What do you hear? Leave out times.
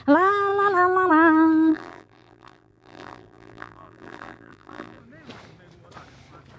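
Footsteps on a dirt trail.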